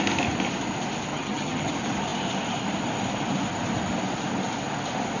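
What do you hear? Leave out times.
Knitting needles clicking lightly a few times while purl stitches are worked, over a steady background hiss.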